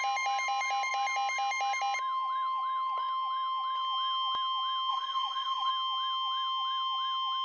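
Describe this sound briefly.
Midland weather radio sounding its warning alarm for a Special Marine Warning.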